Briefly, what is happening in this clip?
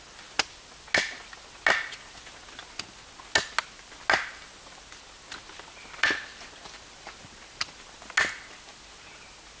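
Large knife chopping through chicken meat onto a cutting board.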